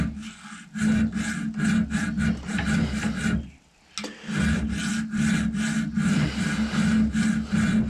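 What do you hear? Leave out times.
Triangular file with one face ground smooth being stroked back and forth across the steel of an octagonal rifle barrel, cutting the 60-degree side of a dovetail slot by hand. The strokes come in a quick, even run.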